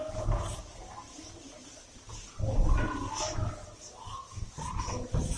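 A duster wiping across a whiteboard in irregular strokes, with short squeaks of the pad on the board.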